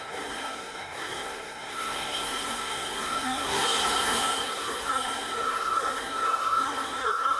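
Atlas brake lathe running with a brake rotor on its arbor, the tool bit cutting the rotor face. A steady high squeal from the cut comes in about halfway through and grows louder near the end, over the machine's steady hum.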